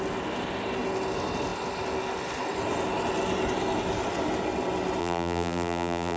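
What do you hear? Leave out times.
Open cable car running along its steel cable.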